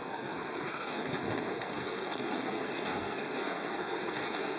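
Steady hiss of a Coleman dual-fuel camp stove burning under a small pot of Spanish rice as it cooks, with one brief louder noise about a second in as the spoon stirs.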